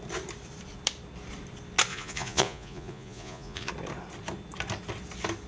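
Plastic clicks and taps of a camera battery being handled and seated in a Canon BG-E9 battery grip's magazine tray. There is a sharp click about a second in, two louder ones about two seconds in, then lighter scattered taps.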